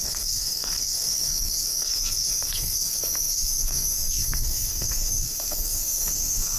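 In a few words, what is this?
cicadas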